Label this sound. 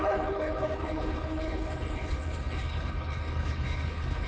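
crossing bell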